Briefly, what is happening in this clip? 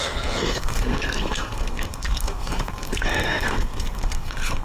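Close-up eating sounds of cooked crayfish: chewing and biting, mixed with many small sharp clicks and cracks as the shells are broken and peeled by hand.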